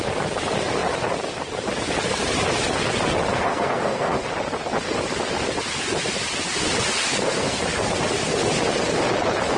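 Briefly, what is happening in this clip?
Waterfall pouring down a rock face close by: a loud, even rush of falling water and spray, with gusts of wind buffeting the microphone.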